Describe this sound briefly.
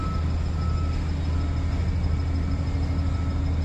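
The diesel engine of a JCB backhoe loader runs steadily at a low pitch. A reversing alarm beeps at even intervals over it.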